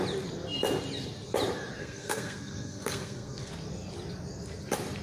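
A series of sharp, short knocks at uneven intervals, roughly one a second with a pause of about two seconds before the last two. Small birds chirp faintly behind them.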